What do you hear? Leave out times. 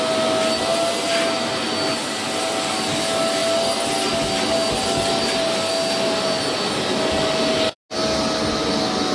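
Small canister vacuum cleaner switched on.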